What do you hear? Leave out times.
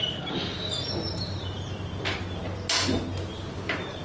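Wooden stirring stick knocking and scraping against an aluminium pot of cooked rice, in a few short clusters of clatter.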